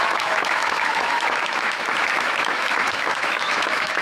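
Audience applauding, a dense clatter of many people clapping.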